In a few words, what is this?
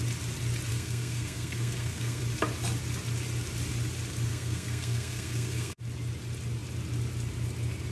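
frying food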